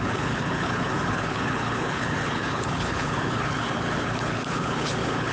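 Steady mechanical drone holding several constant tones, with a few faint clicks.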